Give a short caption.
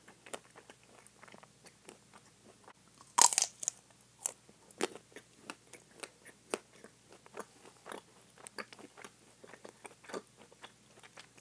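Biting and chewing chocolate-coated ice cream bars with a crunchy nut coating, close to a clip-on microphone.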